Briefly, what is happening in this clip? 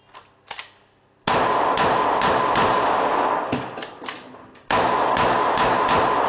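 CZ P-07 9x19 pistol firing two quick strings of shots.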